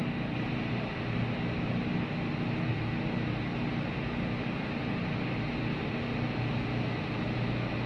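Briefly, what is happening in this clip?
Steady drone of a container ship under way, heard from its deck: a low machinery and ventilation hum under a broad rush of air.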